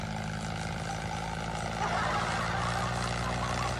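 Small electric gear motor of a homemade toy tractor running under load, a steady hum with a rougher, louder grinding layer coming in about two seconds in.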